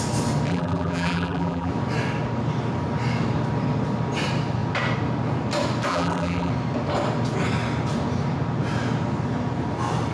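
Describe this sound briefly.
Heavy breathing through a set of barbell squats.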